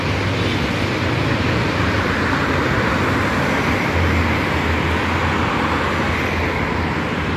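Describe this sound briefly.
Road traffic: cars driving by in a continuous wash of engine and tyre noise.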